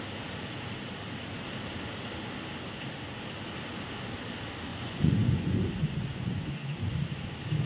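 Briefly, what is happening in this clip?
Heavy rain pouring steadily.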